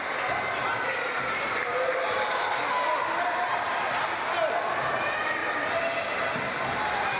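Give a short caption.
A futsal ball being kicked and bouncing on a hard indoor court during play, over a steady mix of children's and spectators' voices echoing in a large gymnasium.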